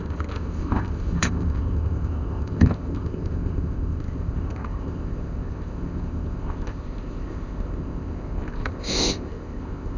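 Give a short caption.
Steady low rumble aboard a small aluminium fishing boat, with a faint steady hum and a few short sharp knocks.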